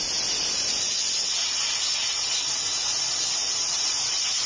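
Prestige pressure cooker's whistle: steam jetting from the weight valve in a loud, steady hiss that cuts off sharply near the end. It is the second whistle, the sign that the peanuts are done.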